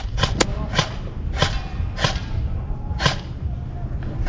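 Airsoft gunfire: about eight sharp snaps at irregular intervals, the loudest and sharpest about half a second in, the rest fainter.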